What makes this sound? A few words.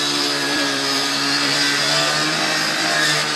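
power saw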